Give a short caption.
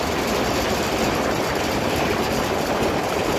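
An old river-crossing cable car running along its steel cables.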